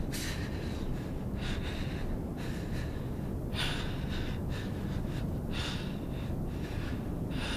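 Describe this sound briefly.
A woman's heavy, ragged breathing.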